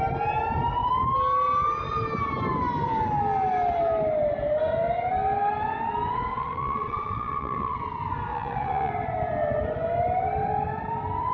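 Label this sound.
siren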